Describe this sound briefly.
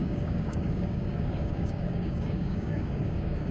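Airliner cabin noise in flight: a steady low rush of jet engines and airflow with a constant hum over it.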